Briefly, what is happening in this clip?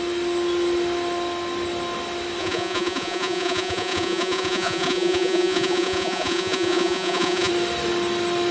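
Vacuum motor running steadily, a constant hum and whine at one unchanging pitch over a hiss of rushing air.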